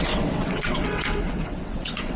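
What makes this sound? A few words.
chewing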